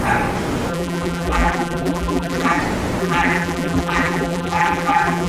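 A dog barking in short, repeated yips, roughly one a second, with two coming close together about four and a half seconds in.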